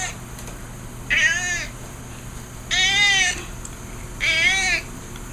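Grey house cat, 14 years old, meowing four times about a second and a half apart, each call rising then falling in pitch: the insistent begging meows of a cat wanting something.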